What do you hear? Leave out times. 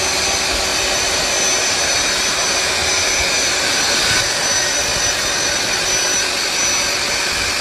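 Handheld corded electric air pump running steadily with a high whine as it inflates an inflatable pool's inner chamber.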